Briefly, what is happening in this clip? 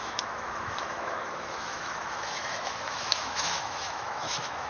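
An English bulldog's claws clicking and scuffing on a concrete sidewalk as it shifts its feet: scattered, irregular faint clicks over a steady outdoor hiss.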